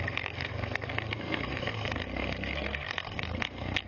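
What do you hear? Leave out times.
Off-road vehicle engine running under changing throttle, with steady wind and road noise from riding over a dirt and gravel track.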